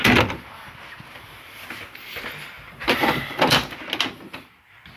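Interior panelled door being handled and opened: a sharp latch click and a knock at the start, then a cluster of knocks and rattles about three seconds in.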